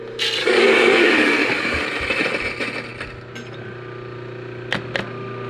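Mahlkönig EK43 coffee grinder grinding a single dose of espresso beans. A loud crunching grind starts about half a second in and fades out over the next three seconds as the beans run through. The motor then hums on empty and is switched off shortly before the end.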